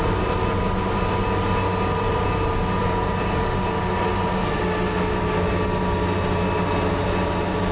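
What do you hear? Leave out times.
Daimler Ferret scout car's Rolls-Royce B60 straight-six petrol engine running steadily under way at an even road speed, a loud low hum with steady higher tones above it that hold without change.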